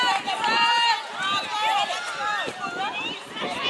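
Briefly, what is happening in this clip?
Players and spectators calling and shouting during a netball game.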